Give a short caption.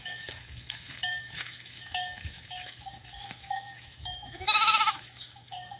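Livestock bells clinking irregularly as the animals move.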